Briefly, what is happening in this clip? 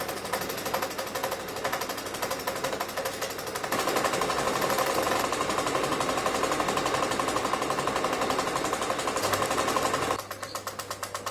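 Film projector running: a fast, steady mechanical clatter over a low hum.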